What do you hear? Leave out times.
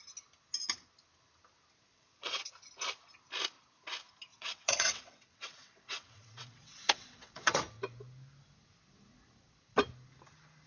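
Cast-iron pot and lid being handled: a string of metal clanks, clinks and knocks.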